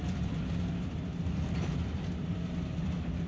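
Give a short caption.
Wright Eclipse bus on the move, heard from inside the passenger saloon: a steady low engine and road drone. Over it a faint whine falls and rises in pitch a few times.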